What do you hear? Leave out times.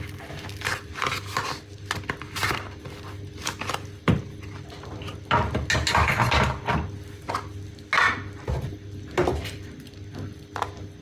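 Food-prep handling sounds: a paper sachet slit open with a knife, rustling and tearing, and powder and spices tipped and spooned into a plastic bowl. Scattered taps and clicks of utensils come throughout.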